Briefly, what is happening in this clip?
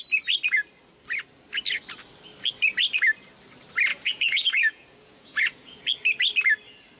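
Red-whiskered bulbul singing.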